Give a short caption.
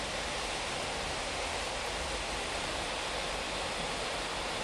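Steady, loud running noise of a Taiwan Railway SPK32700-series ordinary passenger coach at speed: an even rush of wheels on rail heard from inside the car, with no breaks or single knocks.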